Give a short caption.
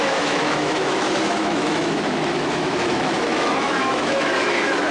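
Several dirt-track race truck engines running at racing speed, making a steady, loud drone of mixed engine notes that rise and fall as the trucks accelerate and pass.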